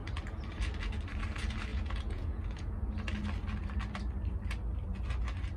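A cat chewing dry kibble from a foil tray: quick, irregular crunching clicks, over a steady low rumble.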